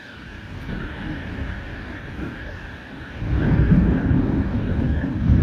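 Heavy rain falling steadily, with a low rumble of thunder coming in about three and a half seconds in and swelling twice near the end.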